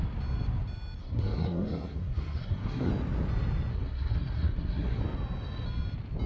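Wind rushing over the microphone in flight under a paraglider, with a flight variometer's short high beeps repeating several times a second, the beeping that signals the glider is climbing in lift.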